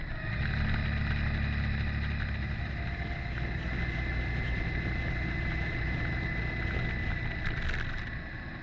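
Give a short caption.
Motorcycle engine running steadily under way, with a steady high whine over it and scattered light ticks.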